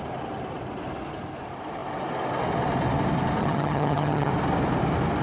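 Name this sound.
combine harvester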